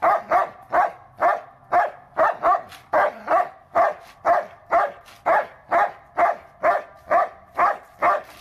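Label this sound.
dog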